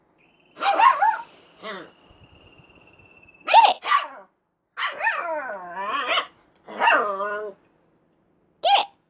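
Husky puppy barking and yowling in about seven high-pitched bursts, some short yips and some drawn out with the pitch bending up and down, with pauses between.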